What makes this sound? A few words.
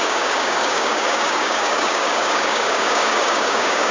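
rain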